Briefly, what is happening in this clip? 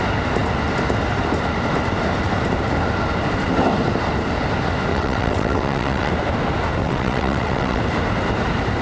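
JR electric train running at speed, heard from inside the front car: a steady rumble of wheels on rail with a faint rhythmic clatter and a steady high whine over it.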